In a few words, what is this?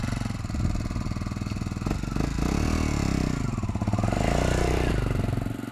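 motorcycle engine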